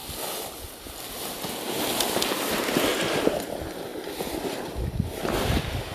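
Wind buffeting the microphone: a rushing noise with gusts, and a low rumble that strengthens about four and a half seconds in.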